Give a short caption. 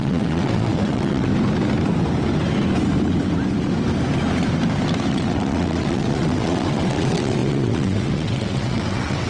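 Big motorcycle engines running and being revved.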